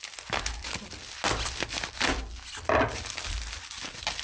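Bubble wrap crinkling and rustling as a wrapped package is handled and pulled open, with a few sharp crackles about one and two seconds in.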